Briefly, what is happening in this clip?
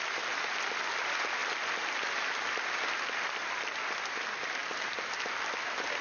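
Large arena audience applauding.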